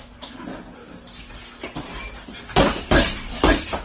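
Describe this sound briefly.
Boxing gloves striking a hanging heavy bag in quick flurries of several punches, with short pauses between them.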